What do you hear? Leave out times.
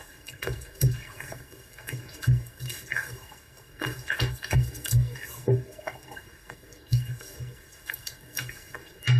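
Thick, glossy slime being stirred and kneaded by hand, making irregular wet, sticky clicks and pops.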